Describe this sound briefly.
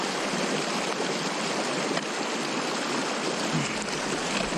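Creek water rushing steadily over rocks, with a few brief louder sounds over the flow.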